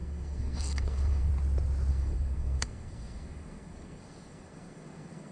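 A heavy low rumble on the microphone for about the first three seconds, then fading, with a few sharp clicks: one near the start, one just under a second in, and a crisp one near three seconds in.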